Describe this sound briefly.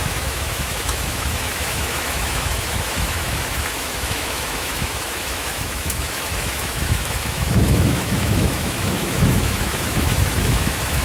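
Steady rain falling on the reservoir's surface.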